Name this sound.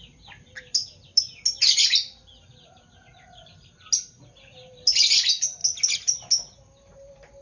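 lovebird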